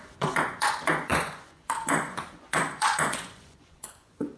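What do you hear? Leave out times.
Ping-pong ball clicking off paddles and a JOOLA table in quick rallies with hard smashes.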